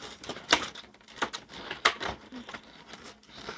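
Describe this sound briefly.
Hands unpacking a trading card collection box: irregular clicks, taps and rustles of cardboard and clear plastic packaging being handled and set down on a desk.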